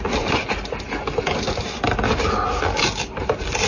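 Cardboard advent calendar door being picked open: fingertips and a small tool scratching and scraping at the perforated card, with several sharp ticks, a little louder near the end.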